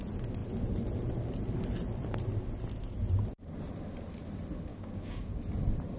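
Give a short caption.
Sausages on metal skewers roasting over wood embers, with scattered crackles and pops.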